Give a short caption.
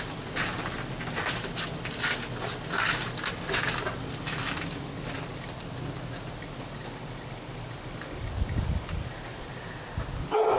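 A dog barking.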